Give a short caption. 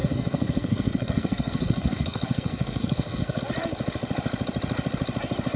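A small engine running steadily with a fast, even chugging beat.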